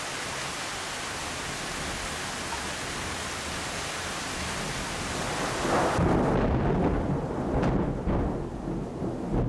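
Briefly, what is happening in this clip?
Heavy thunderstorm: rain hissing steadily while thunder rumbles loudly.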